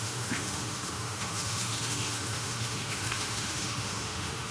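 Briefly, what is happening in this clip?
Pinches of rice-and-lentil kunukku batter deep-frying in hot oil: a steady sizzle with scattered crackles and pops.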